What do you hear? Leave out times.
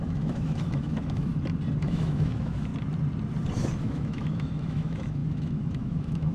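Motor vehicle's engine running steadily at low speed, heard from inside the cabin as a constant low hum.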